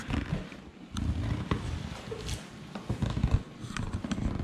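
Large cardboard shipping box being handled: flaps scraping and rustling, with several sharp knocks and thumps.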